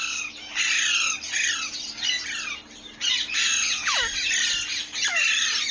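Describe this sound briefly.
A flock of Alexandrine parakeets calling: a dense, continuous chorus of harsh squawks and screeches, with some calls sliding down in pitch.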